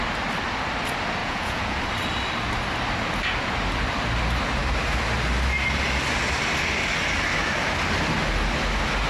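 Steady city road-traffic noise, with a deeper rumble building up from about halfway through.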